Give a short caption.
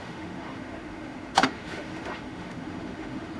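A fruit machine being played.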